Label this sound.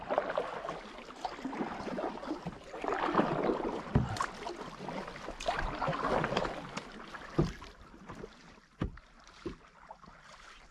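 kayak paddle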